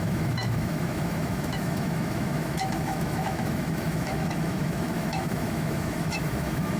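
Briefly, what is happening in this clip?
Stir-frying in a wok.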